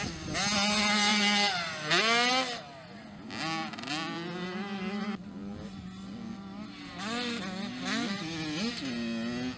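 Small two-stroke engines of mini motocross bikes revving hard, their pitch climbing and dropping again and again through the gears. The engines are loudest in the first three seconds.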